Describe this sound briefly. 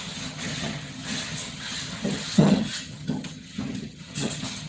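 Clear plastic wrapping crinkling and rustling as an air fryer is pulled out of its bag and box.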